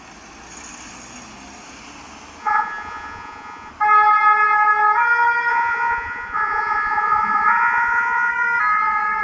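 Vehicle noise building as a fire-brigade ambulance van pulls away, a short siren blip about two and a half seconds in, then the French fire brigade two-tone siren sounding loudly from about four seconds in, stepping back and forth between its two notes about every second.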